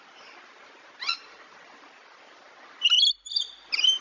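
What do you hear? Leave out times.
Short, high-pitched chirping calls over a faint, steady twittering background.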